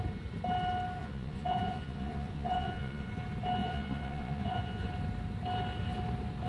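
Level-crossing warning signal dinging about once a second, one steady tone, while a train approaches the crossing, over a steady low rumble.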